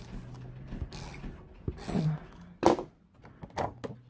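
Short rasping strokes of a tape runner laying adhesive on cardstock paper, followed near the end by two sharp knocks, the first the loudest sound.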